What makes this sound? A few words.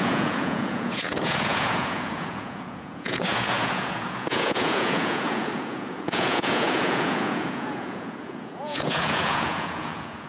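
fireworks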